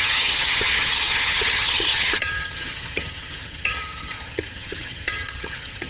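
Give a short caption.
Sliced onions sizzling in hot coconut oil in a metal uruli, stirred with a wooden spatula.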